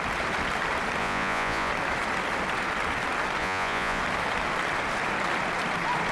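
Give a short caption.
Concert-hall audience applauding steadily: a sustained ovation.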